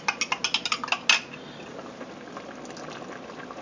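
A utensil clicking quickly against a glass measuring cup, about six taps a second, as flour is whisked into cold water to a smooth paste; the mixing stops after about a second and a half. A faint steady bubbling of the stew simmering under its lid remains.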